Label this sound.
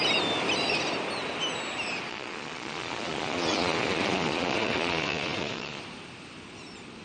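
ocean waves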